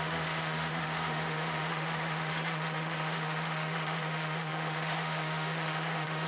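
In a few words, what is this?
car engine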